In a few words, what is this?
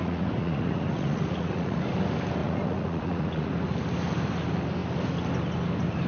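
lapping waves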